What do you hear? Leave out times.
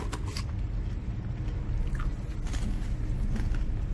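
Dry popcorn rustling and crackling as a hand rummages in a paper popcorn tub.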